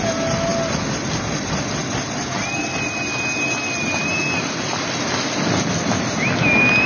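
Ice hockey arena crowd cheering, a steady dense roar of fans celebrating a win. A long high tone cuts through it twice, the second rising in pitch near the end.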